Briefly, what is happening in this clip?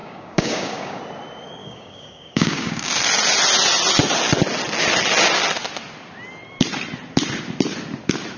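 Fireworks going off at close range: a few sharp bangs.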